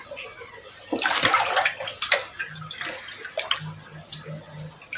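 A catfish being washed by hand in a basin of salted water: splashing and sloshing, loudest about a second in, then lighter splashes and drips as the fish is lifted and rubbed to strip the slime from its body.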